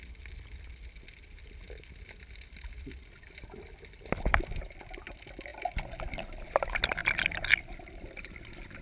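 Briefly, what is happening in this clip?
Underwater sound heard through a camera's waterproof housing.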